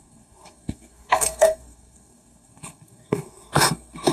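A few short scuffs and taps as a small plastic toy figure is handled and set down on a wooden tabletop: one pair about one and a half seconds in, then several more near the end.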